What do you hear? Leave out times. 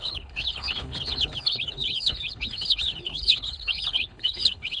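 A flock of young chicks peeping without a break.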